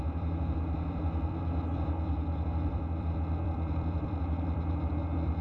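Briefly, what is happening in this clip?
Steady cabin noise of a Boeing 737-800 in flight, heard from a window seat over the wing: the CFM56-7B turbofan's drone and the rush of airflow, with a deep steady hum underneath.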